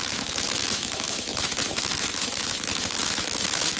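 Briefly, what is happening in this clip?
Pyro Demon Everlasting Mayhem fountain firework spraying.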